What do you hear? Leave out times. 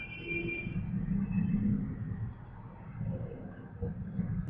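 Low background rumble and hiss.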